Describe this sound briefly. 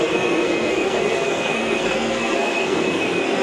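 Upright vacuum cleaner running steadily on carpet, with a constant motor whine and a high note that holds at one pitch.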